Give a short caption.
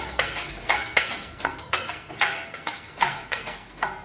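Engine crane being worked stroke by stroke to hoist a car engine out of its bay.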